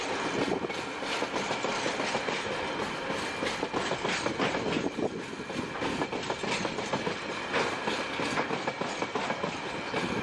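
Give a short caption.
Container-laden flat wagons of a TasRail freight train rolling past, their wheels clicking over the rail joints in a rapid clickety-clack under a thin, high, steady ringing.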